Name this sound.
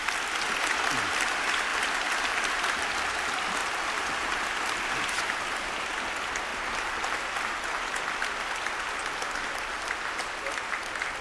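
applause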